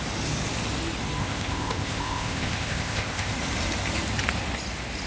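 Steady low rumble of car engine and road noise in street traffic.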